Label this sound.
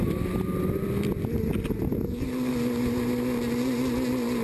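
quadcopter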